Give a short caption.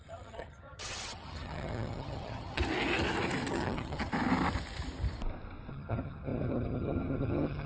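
Mountain-bike tyres rolling over dirt trails and jumps, with indistinct voices.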